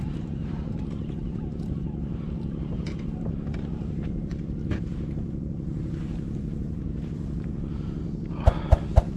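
Fishing boat's inboard engine running steadily at a constant speed. Three sharp knocks come about eight and a half seconds in, and a couple more near the end.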